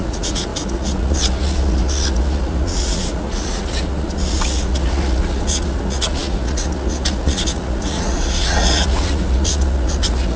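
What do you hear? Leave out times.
Felt-tip permanent marker writing on paper in a run of short scratchy strokes with brief pauses, as boxes, arrows and circles are drawn. A steady low hum runs underneath.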